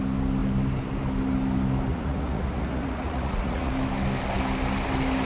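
Gondola cabin travelling along its cable: a steady rushing noise with a low, steady hum. The rushing grows a little brighter about four seconds in.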